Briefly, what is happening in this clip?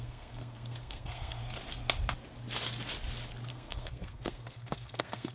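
Plastic drop cloth crinkling and rustling under hands as a bunched-up hoodie is squeezed together and bound with rubber bands, with a few sharp clicks, over a low steady hum.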